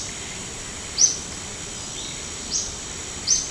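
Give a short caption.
A steady high-pitched insect drone.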